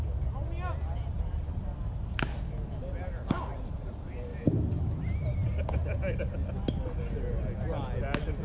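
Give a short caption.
Steady low rumble of wind on the microphone, with faint, distant voices of players and spectators and a few sharp clicks.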